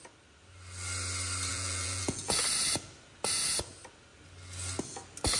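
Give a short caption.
Vibratory screw and rivet bowl feeder at work. The bowl's drive hums steadily with a buzz and cuts off with a click.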